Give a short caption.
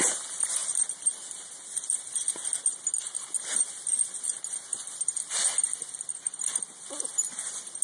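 Dachshunds digging into a mole hole, paws scrabbling through soil and dry pine straw in irregular scratches and rustles, with heads pushed into the hole.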